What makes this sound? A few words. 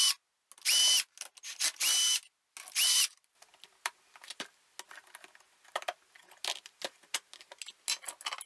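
power screwdriver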